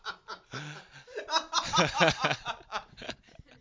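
Several people laughing together in quick, breathy pulses, loudest about two seconds in.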